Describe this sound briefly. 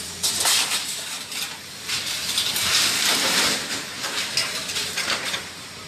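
Scrap iron clanking and crashing in irregular bursts as an excavator's lifting magnet picks up and drops loose metal, with the excavator's engine running steadily underneath.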